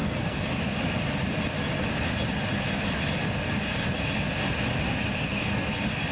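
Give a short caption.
Moving train running steadily, a rumble of wheels on rails with a low hum, heard from inside the carriage.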